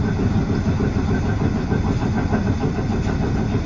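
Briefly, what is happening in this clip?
Tobu 6050 series electric train running along the line, heard from inside the front car: a steady rumble of wheels and traction motors.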